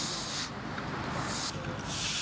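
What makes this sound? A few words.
broom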